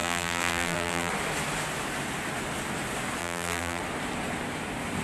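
A large swarm of giant honey bees (Sialang bees) buzzing close around the microphone as a steady, dense hiss with a faint low hum beneath it.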